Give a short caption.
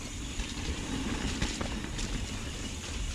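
Trek Remedy mountain bike descending a wet, rough trail, picked up by a GoPro: a steady rush of wind and tyre noise with a low rumble, broken by frequent rattles and knocks from the bike over rocks and roots.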